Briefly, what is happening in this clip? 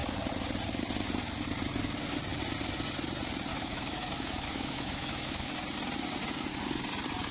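Homemade engine-driven sliding-table circular saw running steadily while its blade rips a teak beam.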